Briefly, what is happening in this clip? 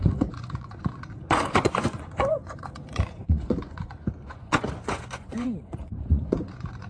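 Skateboard on a concrete driveway: wheels rolling and a series of sharp board clacks, pops and landings at irregular intervals, with a few short grunts or exclamations.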